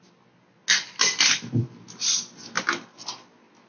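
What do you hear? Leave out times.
Sharp clicks and knocks of small objects handled on a wooden tabletop.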